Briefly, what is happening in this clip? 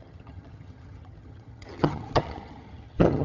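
Charcoal lighter fluid being squirted from a squeeze bottle onto briquettes in a steel barrel grill, amid scattered clicks and handling knocks on the grill.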